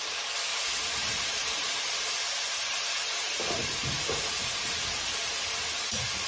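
Hot cooking oil frying on a gas stove, a steady sizzling hiss, with a few light knocks from about halfway and a single click near the end.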